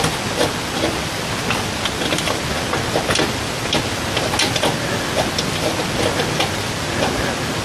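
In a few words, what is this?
bolt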